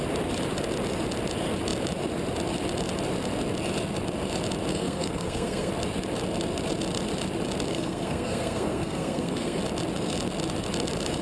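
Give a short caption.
Steady low rushing of wind and road noise on the microphone of a handlebar-mounted camera on a road bike riding at race speed.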